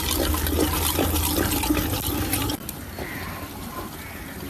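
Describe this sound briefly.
A wooden masher churning and stirring thick, wet saag in an aluminium pot, a quick run of irregular sloppy strokes while the greens cook down and the last water dries off.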